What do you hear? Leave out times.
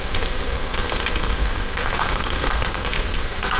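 Computer keyboard being typed on, irregular runs of quick keystrokes with short pauses between them.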